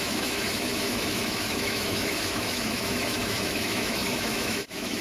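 Bathtub faucet running steadily, its stream pouring into a tub piled high with bubble-bath foam, with a momentary break about four and a half seconds in.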